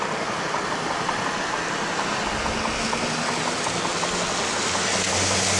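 Scooter engines idling at a stop on a wet road, with a faint ticking about three times a second. About five seconds in, a passing vehicle's engine hum grows louder.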